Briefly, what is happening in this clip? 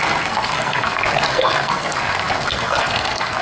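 Water trickling and dripping, a fine, even patter of many small drips.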